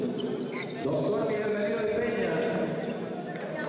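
Several voices of basketball players talking and calling out over one another on an indoor court, with a few short sharp sounds in between as the two teams high-five and shake hands after the game.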